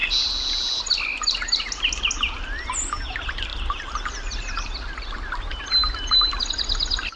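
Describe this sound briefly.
Birds chirping and singing, many short calls and quick rising and falling whistles overlapping, over a faint low hum.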